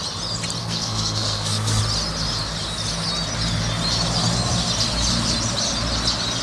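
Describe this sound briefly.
Constant high twittering of a flock of Eurasian siskins at a bird feeder.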